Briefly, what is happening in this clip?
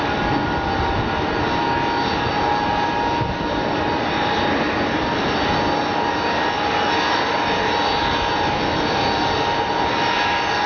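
Tupolev Tu-154M's three rear-mounted Soloviev D-30KU-154 turbofan engines running at taxi power. A steady jet whine with a constant high whistle over the rush of the engines.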